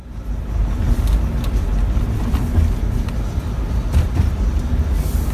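Road noise inside a moving Toyota Prius: a steady low rumble of tyres and cabin, fading in over the first half second.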